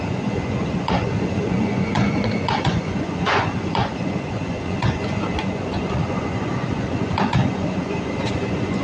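Sharp, scattered clicks of a computer mouse, about eight in all at irregular intervals, two of them quick pairs like double-clicks.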